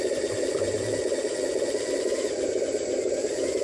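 Radio-controlled dump truck's hydraulic pump running steadily as the tipper ram lifts the loaded bed, a fast-fluttering mechanical buzz.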